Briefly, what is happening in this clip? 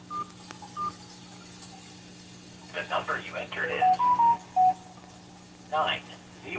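Smartphone keypad tones as an account number is keyed in to answer an automated phone menu: about nine short beeps at the same pitch, in small clusters, over a steady low hum.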